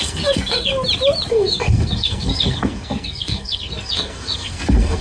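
A brood of baby chicks peeping continuously: many short, high peeps that slide downward, several overlapping at a time. A few low thumps break in, the loudest just before the end.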